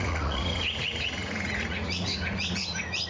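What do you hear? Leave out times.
Chinese hwamei singing and chirping, several birds at once: rapid, overlapping whistled notes that slide up and down.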